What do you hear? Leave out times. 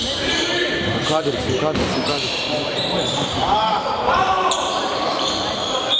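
Live basketball game in a sports hall: a ball bouncing on the wooden court, with players and spectators calling out in the hall's reverberant acoustics.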